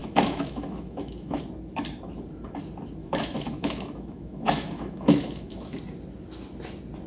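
Screwdriver tightening a terminal screw on a Kasa TP-Link smart light switch, giving irregular small clicks and scrapes of metal and plastic as the switch is held and worked, the loudest click near five seconds in.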